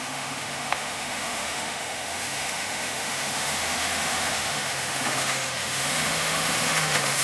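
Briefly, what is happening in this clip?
Nissan Patrol wagon's engine working at low speed as it crawls over rock ledges, the revs rising and falling.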